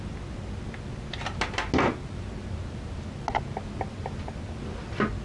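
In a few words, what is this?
glue gun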